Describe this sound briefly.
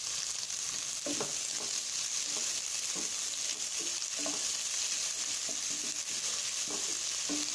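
Sliced onions sizzling in hot oil in a pot as they start to sauté, stirred with a wooden spatula that knocks and scrapes against the pan now and then.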